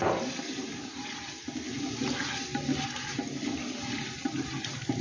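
Flat spatula stirring and scraping chicken and masala in a clay handi, with hot oil and liquid sizzling and sloshing steadily.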